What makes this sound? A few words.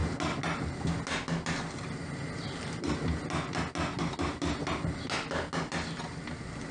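spoon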